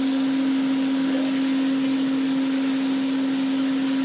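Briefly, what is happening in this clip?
Ground beef with peppers and onions sizzling on a Blackstone griddle's steel flat-top.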